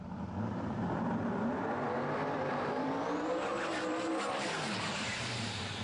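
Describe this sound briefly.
Twin-turbo V8 of an Outlaw 10.5 drag-racing Mustang running at idle.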